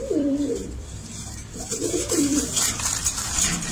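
Domestic pigeon cooing: two short coo phrases, one at the start and one about two seconds in. Near the end comes a burst of scratchy rustling, as the pigeons move about on the cage's metal grate.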